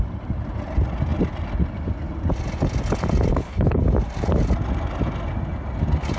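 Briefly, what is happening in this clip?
Two Class 37 diesel locomotives with English Electric 12CSVT V12 engines running as they approach and pass beneath.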